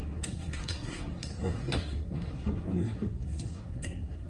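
A person eating a taco close to the microphone: faint chewing with scattered, irregular small clicks and crunches as she bites.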